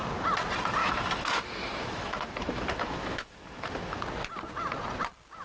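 Plastic laptop back panel clicking as it is pressed down and snapped into place: a series of sharp, separate clicks a second or so apart.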